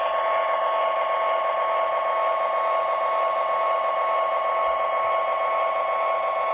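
Lionel LionChief Plus O gauge GP-7 model diesel locomotive running slowly along the track: a steady hum with two high tones held throughout.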